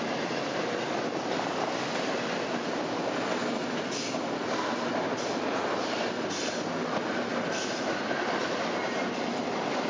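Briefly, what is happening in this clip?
Double-stack intermodal container train rolling past close by, a steady rumble and rattle of wheels and cars.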